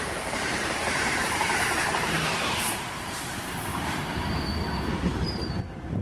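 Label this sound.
train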